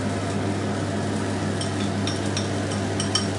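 Tomatoes frying in a pan with a faint sizzle over a steady low hum. A little past halfway, a quick run of about eight light, ringing clinks of a spoon against a small bowl of egg.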